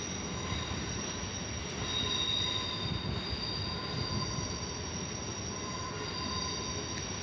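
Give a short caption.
Train wheels squealing on the rails as a passenger train moves through the station tracks: several high-pitched tones that swell and fade in turn, over a low rumble.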